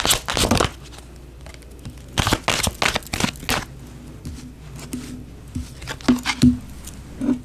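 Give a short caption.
Tarot deck being shuffled by hand: three runs of quick card slaps and riffles.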